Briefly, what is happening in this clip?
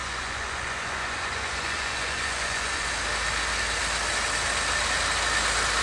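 John Deere tractor's diesel engine running as the tractor drives across the maize silage clamp, compacting the chopped maize.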